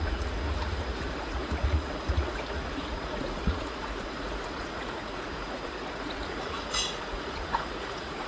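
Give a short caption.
A shallow stream running over rocks, a steady rushing and trickling.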